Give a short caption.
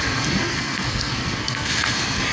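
Raw boneless chicken thigh pieces sizzling in hot oil in a karahi.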